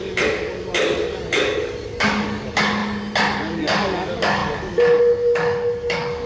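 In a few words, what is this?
hammer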